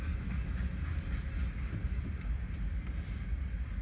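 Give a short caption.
Freight train cars rolling past a grade crossing.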